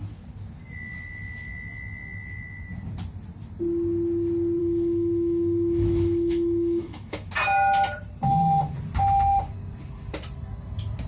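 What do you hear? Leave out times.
Tram's warning signals at a stop: a short high beep.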